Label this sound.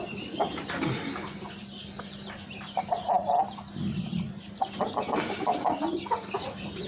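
chicken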